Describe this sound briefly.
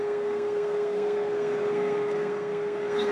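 Busy trade-fair hall ambience: indistinct crowd chatter over a steady hum.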